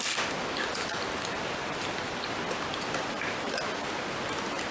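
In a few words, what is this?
plastic clip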